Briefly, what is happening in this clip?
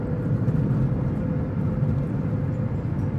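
Steady low road and engine rumble inside a moving car's cabin, with a thin steady tone running above it.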